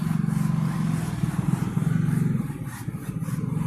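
A motor engine running, with a steady low, rapid pulse. It is loudest for the first two and a half seconds, then drops back.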